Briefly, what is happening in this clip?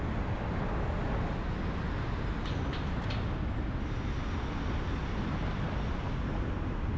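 A car driving along: a steady low rumble of road and wind noise, with faint sounds of traffic around it.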